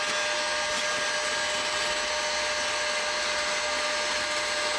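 Steady whooshing of a running blower with a faint hum, and one light tap about a second in.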